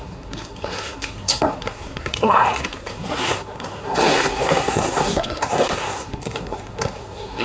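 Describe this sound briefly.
Close-up eating sounds of two people: biting and chewing mouthfuls of mutton curry, rice and crisp lettuce leaves, with irregular wet mouth noises and small clicks. A low steady hum runs underneath.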